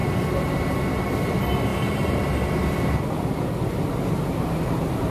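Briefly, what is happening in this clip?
Steady, loud mechanical rumble and hum.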